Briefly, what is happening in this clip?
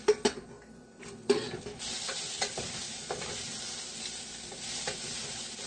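Chopped jackfruit and onion sizzling in hot oil in a pressure cooker while being stirred with a spatula, which knocks and scrapes against the pot now and then.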